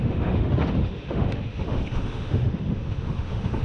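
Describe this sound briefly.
Wind buffeting the microphone as a mountain bike rolls fast down a dirt trail, with tyre rumble and frequent small knocks and rattles from the bike jolting over bumps.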